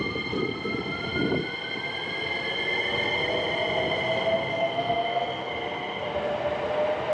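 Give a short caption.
JR West 227 series electric train accelerating away from a station.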